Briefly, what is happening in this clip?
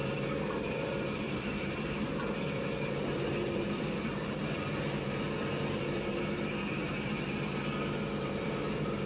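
Small semi-automatic toilet-roll cutting machine running steadily, its motor and vertical blade humming as a paper log is pushed through and cut into rolls.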